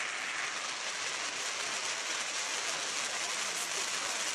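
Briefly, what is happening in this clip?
Aerial fireworks crackling.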